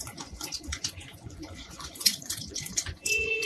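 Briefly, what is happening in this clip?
Egg-coated shami kabab patties shallow-frying in hot oil in a pan, the oil sizzling with quick, irregular crackles and pops.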